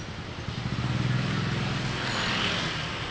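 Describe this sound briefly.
Street traffic.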